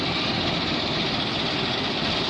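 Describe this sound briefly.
Eicher 557 tractor engine running under load, driving a tractor-mounted combine harvester whose unloading auger pours threshed grain into a trailer: one continuous, even mechanical din.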